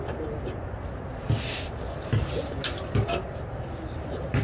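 Five or so light clicks and knocks, spaced irregularly, from an anti-theft clamp being handled and fitted by hand around a car's catalytic converter.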